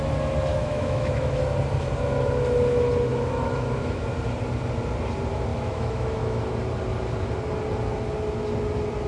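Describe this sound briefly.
Seibu 263F electric train heard from on board, its motor whine falling steadily in pitch as the train slows, over a constant rumble of wheels on rail.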